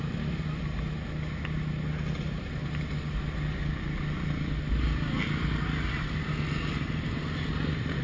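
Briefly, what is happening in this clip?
KTM 200 XC-W two-stroke dirt bike engine running at low throttle as the bike rolls slowly.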